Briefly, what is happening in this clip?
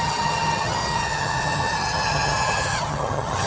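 DJI Avata FPV drone's ducted propellers whining as it flies.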